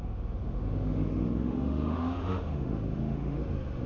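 Motorcycle engine running at road speed, with the engine of a passing jeep rising and falling in pitch as it goes by.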